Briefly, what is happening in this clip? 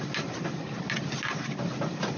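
A steel carpenter's square and pencil being handled on pine pallet boards: a few scattered light clicks and taps.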